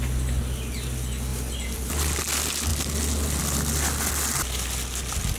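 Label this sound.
flour dredging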